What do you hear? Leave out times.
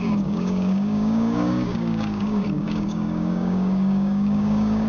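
Subaru engine of a drag-racing VW Beetle heard from inside the cabin.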